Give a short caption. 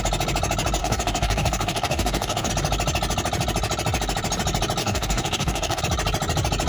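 Small engine of a motorized outrigger boat running steadily under way, a loud, rapid, even chugging.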